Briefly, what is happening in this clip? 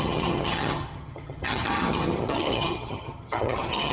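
Plate-loaded leg press sled moving through repetitions.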